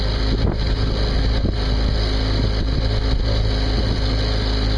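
The yacht's small inboard marine diesel, a Volvo Penta MD1 single-cylinder, running steadily under way, with wind noise on the microphone.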